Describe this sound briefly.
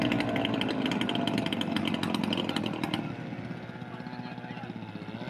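Small outboard motors on racing powerboats running hard, their pitch sweeping up and down again and again as the boats speed across the water and past.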